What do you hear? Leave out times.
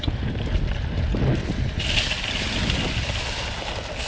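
Soul 929 Gravity mountain bike riding down a dirt downhill trail: wind buffets the microphone while the tyres rumble and the bike rattles over the ground.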